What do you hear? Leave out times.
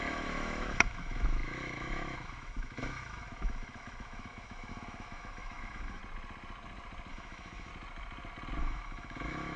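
Off-road dirt bike engine revving up and easing off over and over as the bike is ridden slowly over a rocky trail. Several sharp knocks and some clatter come from the bike striking rocks.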